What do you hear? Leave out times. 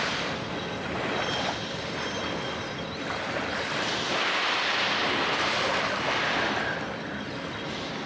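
Water washing.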